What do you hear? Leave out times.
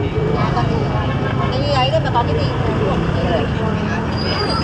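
Background talk from several voices over a steady low engine hum.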